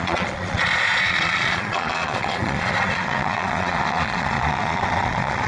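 Caterpillar D10N crawler bulldozer's diesel engine working hard under load as the blade shoves a large boulder, with a steady engine drone and knocks and clanks from the machine.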